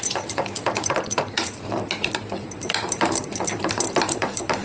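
Spoon clicking and scraping against a bowl in rapid, irregular strokes as beaten eggs with chopped onion, coriander and green chilli are stirred together.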